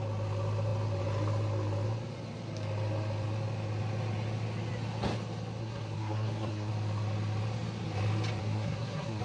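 JCB 3DX backhoe loader's diesel engine running steadily as the machine moves and lifts its front loader bucket, easing off briefly about one and a half seconds in. A single sharp click about four and a half seconds in.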